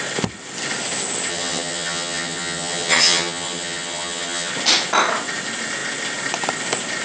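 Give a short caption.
A few sharp clicks and taps of small objects on a hard floor.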